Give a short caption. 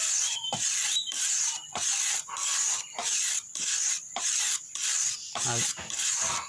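Kithul palm-tapping knife being sharpened on a whetstone.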